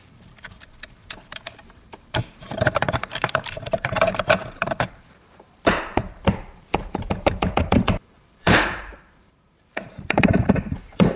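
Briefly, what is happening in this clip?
Disassembly of an antique electric motor: scattered light metal clicks and clinks of a screwdriver working at the brush holders and end cover.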